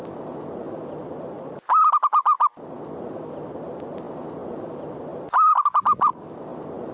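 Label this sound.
zebra dove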